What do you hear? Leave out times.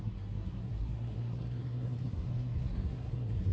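Toyota Camry driving in the rain.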